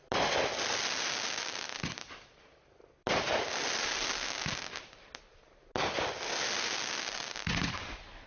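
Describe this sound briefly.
A 500-gram Winda Zombie Driver fireworks cake firing: sharp reports and aerial breaks, with a long loud stretch of shots and hiss in the first part.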